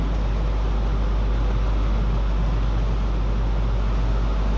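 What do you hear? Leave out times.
Table tennis rallies.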